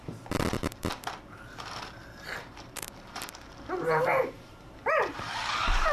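A child imitating a dog: a short bark-like call, then two yelps that fall in pitch, in the second half. About half a second in there is a brief loud clatter.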